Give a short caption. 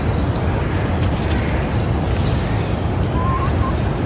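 Chickens clucking and calling faintly a few times, over a steady outdoor background with a high hiss and a low rumble.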